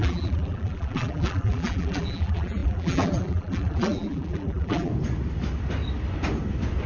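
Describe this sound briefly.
Indian Railways freight train wagons rolling past close by at speed: a loud steady rumble with a stream of sharp clicks and clacks from the wheels over the rail joints.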